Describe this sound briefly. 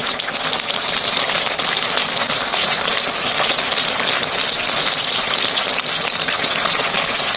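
Radish braise (mu-jorim) bubbling hard in a pot of spicy soy-and-chilli sauce: a steady bubbling sizzle as the sauce simmers down and reduces.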